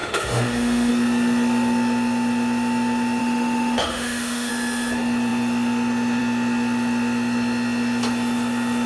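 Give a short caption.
Hunter Revolution tire changer powered up and running.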